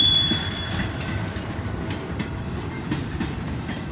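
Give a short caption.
CSX freight locomotive horn sounding a series of long and short blasts as the train approaches and passes, over the heavy low rumble of its diesel engine.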